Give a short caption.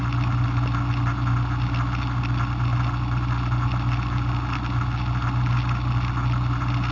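Car engine and tyre noise heard from inside the cabin while cruising on a highway: a steady, unchanging low drone.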